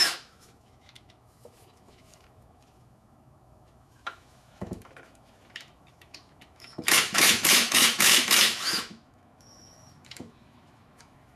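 Socket ratchet clicking in fast runs as intake-manifold bolts are backed out: a short run at the start and a longer one of about two seconds later on. Light clinks of tools come in between.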